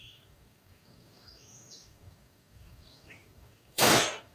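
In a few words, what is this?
rifle shot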